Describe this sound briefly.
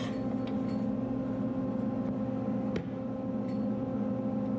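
MIG welder striking short tack welds on a sheet-steel motorcycle seat pan. Five brief bursts of arc.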